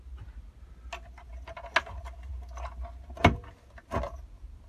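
Irregular clicks and knocks of hands pulling wiring and plastic connectors out of a Razor E100 electric scooter's battery tray, the loudest knock about three and a half seconds in.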